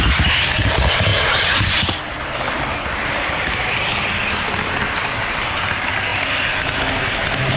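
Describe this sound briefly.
HO-scale model train running on KATO Unitrack, heard up close from a camera riding on it: a steady rolling rumble of wheels on rail with motor whirr.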